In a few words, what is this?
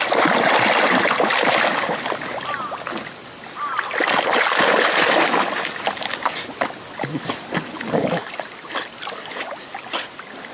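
dog swimming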